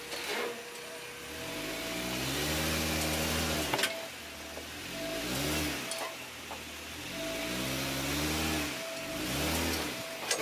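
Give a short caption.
Jeep Wrangler JK's V6 engine revving up and down repeatedly, with several rises and falls in pitch and a few scattered knocks.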